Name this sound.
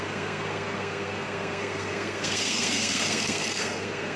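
sewing machine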